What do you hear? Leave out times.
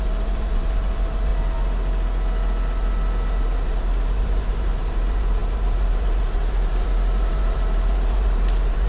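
Railway turntable slowly rotating with a rail vehicle on it: a steady, loud low rumble with a faint steady whine over it and an occasional light click.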